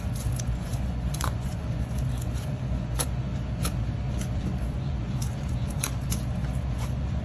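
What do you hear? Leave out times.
Pink slime being kneaded, pressed and poked by hand on a wooden table, giving many small scattered clicks and pops, over a steady low hum.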